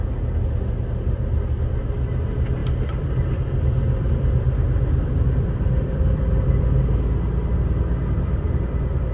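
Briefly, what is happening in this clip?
Low, steady rumble of a vehicle engine and road noise while driving along a narrow lane.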